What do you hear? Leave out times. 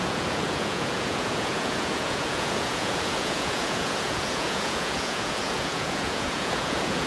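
Steady, even rushing noise with no distinct events, like a surf or waterfall sound bed.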